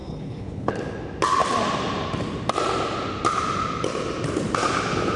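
Pickleball paddles striking a hard plastic ball in a rally: about six sharp pops roughly a second apart, starting about half a second in. Each pop rings on in the echo of a large gym.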